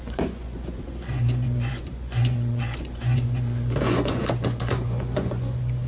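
1946 Lionel 2020 turbine locomotive under track power giving a low, steady electrical buzz that starts and stops four times, mixed with a few sharp clicks from its mechanism. The locomotive is still not running properly.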